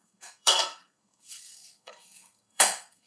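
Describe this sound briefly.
Scattered taps, clinks and knocks of a wooden spoon and utensils against a stainless steel saucepan of cooking soup.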